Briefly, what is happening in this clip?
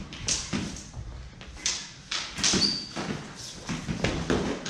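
Sword-and-dagger sparring.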